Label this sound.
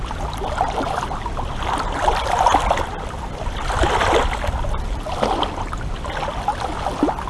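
water lapping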